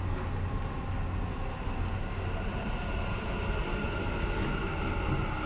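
Dubai Metro train pulling into the station platform: a steady low rumble with a level whine that grows stronger from about halfway through.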